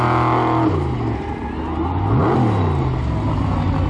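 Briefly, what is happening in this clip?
Formula Offroad hill-climb car's engine at high revs under full load as it claws up a steep sand slope. The pitch holds steady for long stretches and sags briefly a few times.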